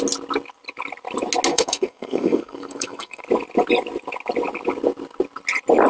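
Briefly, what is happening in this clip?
Hands handling a disassembled vacuum cleaner motor and its small parts: irregular clicks, taps and scrapes of metal and plastic pieces being turned over and set down.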